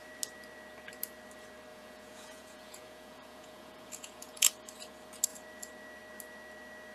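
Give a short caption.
Small screwdriver driving a tiny screw into a plastic model part: scattered faint clicks and ticks, with a few sharper clicks, over a faint steady hum.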